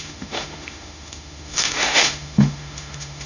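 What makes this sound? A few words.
utility knife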